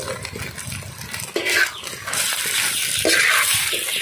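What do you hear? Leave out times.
Metal ladle stirring and scraping potato masala around a kadai over a low sizzle of frying, with a few sharp knocks of the ladle against the pan.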